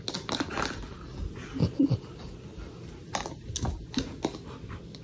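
A husky playing with a red rubber chew toy: scattered light clicks and taps from the toy and its paws on the floor. The loudest are two knocks about two seconds in.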